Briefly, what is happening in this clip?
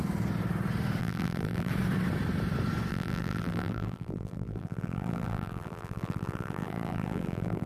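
Motorcycle engine running while riding, with wind rushing past.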